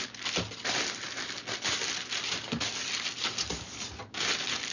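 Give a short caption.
Plastic packaging bags crinkling and clothes rustling as they are handled and rummaged through, in uneven, irregular rustles with no steady rhythm.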